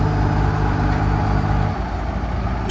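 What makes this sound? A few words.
truck engine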